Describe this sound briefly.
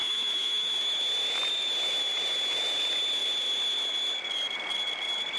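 Wind rushing past a hang glider in flight, with steady whistling tones over the rush.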